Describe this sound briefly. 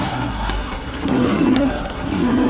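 Enduro motorcycle engine revving in short on-off bursts as the throttle is opened and closed.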